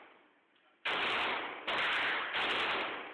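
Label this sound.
pistol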